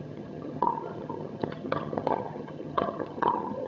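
Pickleball rally: paddles striking a hard plastic pickleball, with the ball bouncing on the court. There are about six sharp pops in under three seconds, and the last two are the loudest.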